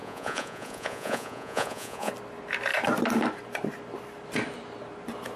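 Handling noise as a plastic TV-shaped salt and pepper shaker is taken out of its cardboard box: scattered clicks and cardboard rustles, busiest about two and a half seconds in, with one sharp knock about four seconds in.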